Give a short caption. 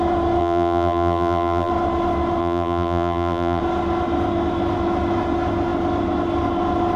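Electric hoist motor of a homemade motorcycle lift running under load with a steady, loud hum, starting abruptly as it raises the platform carrying the motorcycle.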